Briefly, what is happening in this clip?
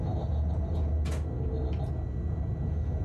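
Locomotive running slowly through yard points, heard from the cab: a steady low rumble with a constant whine above it, and several sharp clicks and knocks as the wheels cross rail joints and switch frogs.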